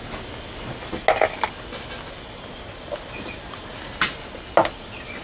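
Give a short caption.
A handful of sharp clicks and taps from small metal parts and tools being handled while snap rings and trunnions are fitted into rocker arms.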